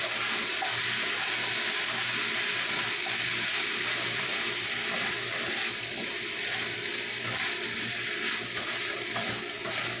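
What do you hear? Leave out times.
Potatoes and carrots sizzling in a hot wok while a spatula stirs and scrapes them, with scattered small clicks of the spatula against the pan.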